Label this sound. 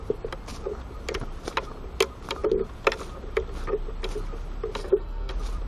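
footsteps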